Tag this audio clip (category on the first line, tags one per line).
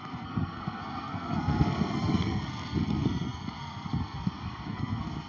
Sound effects > Vehicles
vehicle
car
drive